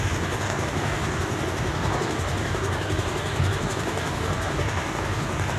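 Boat engine running with a steady low rumble.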